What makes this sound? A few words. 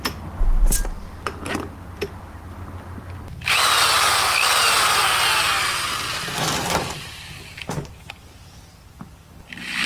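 power drill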